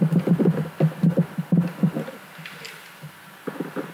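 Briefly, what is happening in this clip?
Handling noise from prying at a calculator's keyboard bezel with small screwdrivers: irregular low rubbing and knocking as the calculator is pressed and worked on a cloth.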